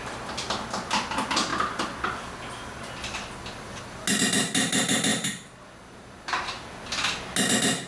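A spoon scraping and knocking mascarpone cheese out of its tub into a stainless steel mixing bowl. There are light clicks at first, then a burst of rapid knocking about three and a half seconds in and a shorter burst near the end.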